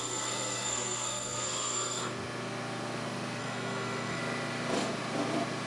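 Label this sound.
bench grinder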